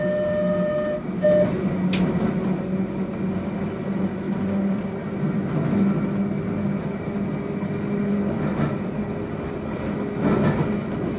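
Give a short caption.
Manx Electric Railway tram running along the line, heard from the driver's platform: a steady hum from the traction motors and gearing that climbs slowly in pitch as it gathers speed, with clicks over the rail joints.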